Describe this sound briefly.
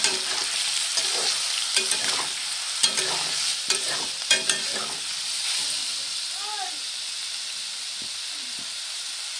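Soya chunks frying in oil in a metal pan (kadai), with a steady sizzle, while a spatula stirs them, scraping and knocking against the pan many times, with one louder stroke late on.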